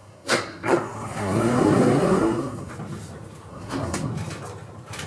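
Elevator doors opening: two clicks, then a sliding rumble that swells and fades over about two seconds, followed by a few light knocks.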